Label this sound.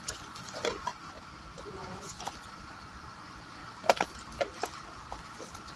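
clicks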